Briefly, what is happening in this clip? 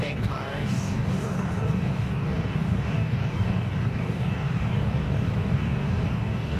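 Steady low rumble of road and engine noise inside a moving car's cabin.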